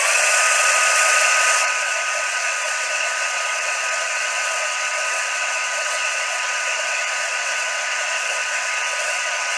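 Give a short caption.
Embossing heat tool blowing hot air onto shrink-plastic petals to shrink them.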